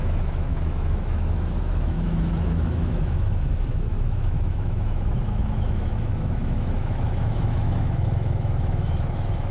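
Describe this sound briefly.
Road traffic on a wet road: heavy trucks and a van passing.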